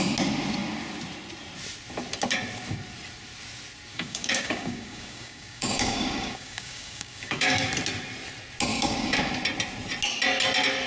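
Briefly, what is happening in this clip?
Hand ratchet and torque wrench tightening the tow hitch's chassis bolts: irregular bursts of ratcheting clicks and clinks of the steel tools on the bolts and hitch.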